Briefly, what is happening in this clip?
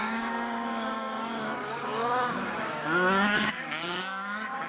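Several quarter-scale RC race cars' small two-stroke petrol engines buzzing around a dirt oval, their overlapping pitches rising and falling as they rev down the straights and ease off into the turns.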